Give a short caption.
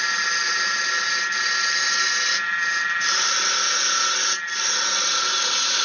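Wood lathe spinning a wooden blank while a hand-held turning tool cuts into it: a steady, rough cutting noise over the machine's running hum.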